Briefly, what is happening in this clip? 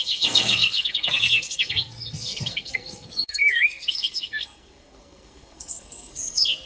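Small birds chirping and trilling almost without pause.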